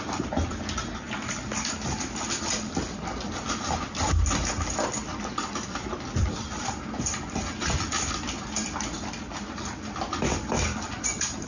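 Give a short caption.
A German shepherd and a yellow Labrador eating dry kibble from stainless steel bowls: a continuous irregular crunching and clicking of chewed kibble and teeth against metal, with a few louder knocks of a bowl on the wooden floor.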